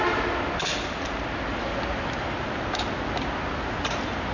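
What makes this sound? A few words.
train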